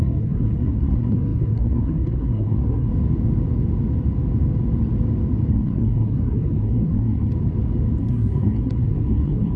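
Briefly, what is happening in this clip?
Steady jet engine and airflow noise inside an airliner cabin in flight, a constant low rumble with a faint steady hum above it.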